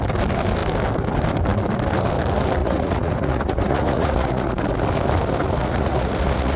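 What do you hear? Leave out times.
A thunderstorm's steady low rumble, with no sharp thunderclap.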